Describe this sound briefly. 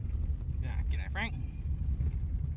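Steady low rumble of a car driving on a gravel road, heard from inside the cabin.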